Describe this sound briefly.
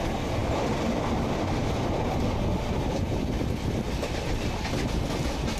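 Running noise of a Duronto Express passenger coach in motion: a steady rumble of its wheels on the rails with light clickety-clack over the track joints.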